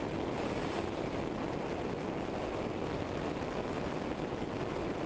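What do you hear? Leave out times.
Eurostar EV97 ultralight's engine and propeller running at idle while taxiing, a steady dull rumble mixed with wind noise on a wing-mounted microphone.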